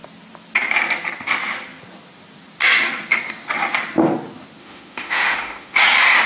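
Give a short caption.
Three small domed pieces shuffled by hand across a wooden tabletop, sliding and scraping in a run of short rubbing strokes.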